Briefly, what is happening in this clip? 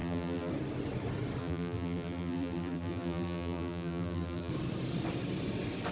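Steady rushing hum of a cruise ship's deck machinery and ventilation.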